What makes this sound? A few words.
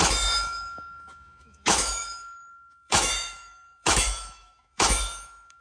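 pistol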